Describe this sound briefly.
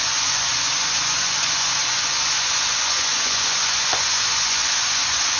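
Chopped onion sizzling steadily in olive oil in a frying pan, with a couple of faint clicks of a metal spoon against the pan.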